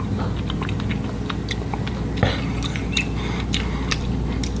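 A man chewing a mouthful of beef stew, with small wet mouth clicks and one sharper click about two seconds in, over a faint steady low hum.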